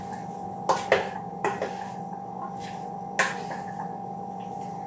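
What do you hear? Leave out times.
A cooking utensil stirring vegetables sautéing in a pan, knocking and clicking against the pan at irregular moments, over a steady hum.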